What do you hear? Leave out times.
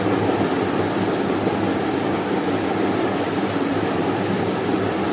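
Steady rushing background noise with a faint low hum, unbroken throughout.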